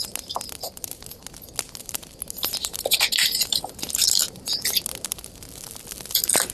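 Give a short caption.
Paper stickers and cut-out ephemera rustling and crinkling as they are handled and laid on a scrapbook page, with scattered light clicks and taps.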